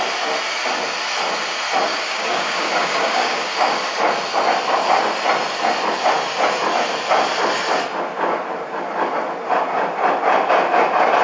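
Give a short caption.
Two gauge 1 (1:32) model BR 85 steam locomotives double-heading a train, with a rapid, even steam chuffing.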